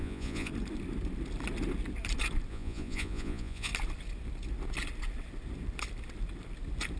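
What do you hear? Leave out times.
Scrabbling and squelching in wet mud while climbing a slippery mud bank: irregular sharp scrapes and slaps over a steady low rumble.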